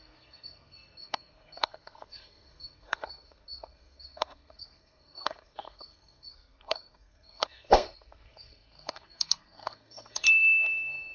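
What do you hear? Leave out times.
Kitchen knife cutting bell peppers on a steel plate: irregular sharp taps of the blade on the metal, over steady high chirping in the background.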